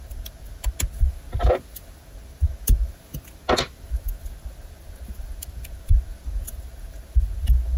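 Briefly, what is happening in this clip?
Hands working at a fly-tying vise: faint scattered clicks and soft low bumps as materials and thread are handled on a streamer fly.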